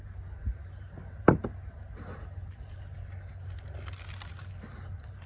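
A small ceramic jug set down on a wooden table with a sharp knock about one and a half seconds in, then coarse salt sprinkled by hand over a raw goose, the grains landing in a light crackly hiss for several seconds. A low steady hum runs underneath.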